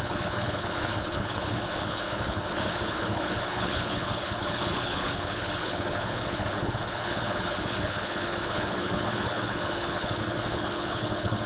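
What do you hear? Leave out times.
Blade 350QX quadcopter's brushless motors and propellers, heard from its onboard camera.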